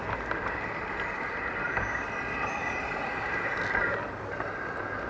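LGB garden-railway model train running along its track, with a steady whine from the motor and gearing and irregular clicks from the wheels passing over the rail joints, picked up from on board the train.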